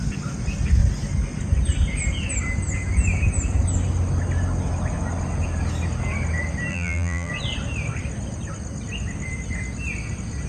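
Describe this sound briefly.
Dusk ambience: many small birds chirping and calling over a steady high insect trill, with a low steady rumble underneath.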